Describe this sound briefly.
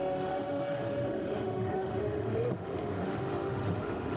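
Racing outboard motors running at high revs, giving a steady multi-pitched engine whine.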